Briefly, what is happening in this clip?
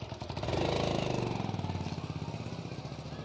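A motor vehicle's engine running close by, with rapid even firing pulses.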